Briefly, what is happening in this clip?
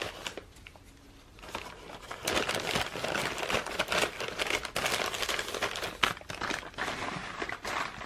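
Brown paper bags crinkling and rustling as hands open them and pull out bars of soap.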